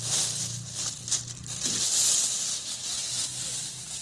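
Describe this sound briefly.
Thin plastic bag crinkling loudly and irregularly as a hand rummages through the shredded food inside it, over a low steady hum.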